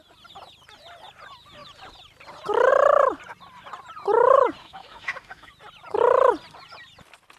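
A flock of domestic chickens clucking and chirping, with three loud drawn-out calls about a second and a half apart near the middle.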